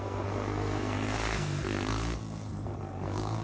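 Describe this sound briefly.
Road vehicle engine running close by, with a steady low hum.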